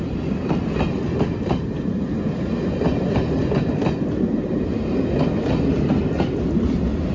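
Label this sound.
train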